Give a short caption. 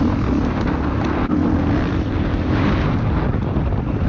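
Dirt bike engine heard from the rider's helmet, its pitch rising and falling constantly as the throttle is worked over a bumpy sand trail.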